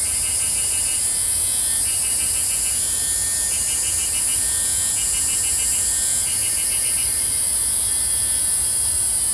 青蛙ㄚ 婆的家, 桃米里, Puli Township - Cicada and Insects sounds
Early morning, Cicada sounds, Birds singing, Insects sounds
Zoom H2n MS+XY
Puli Township, 桃米巷11-3號, 13 August 2015